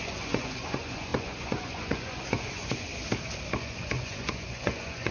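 Street-food cooking: a utensil striking steadily, about two and a half sharp strikes a second, over a constant background hiss.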